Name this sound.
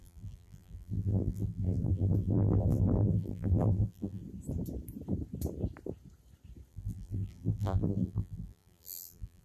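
wind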